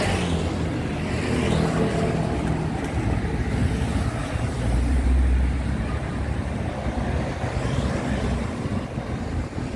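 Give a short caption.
Road traffic: motor vehicles passing close by, their engine hum falling in pitch as they go past.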